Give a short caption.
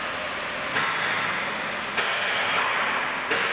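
Submerged arc welding machine at work on a steel beam.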